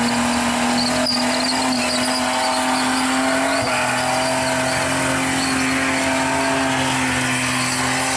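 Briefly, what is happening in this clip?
Holden VR Commodore's 3.8-litre Buick V6 held at high revs during a burnout, with the rear tyres spinning and squealing. The engine pitch stays steady.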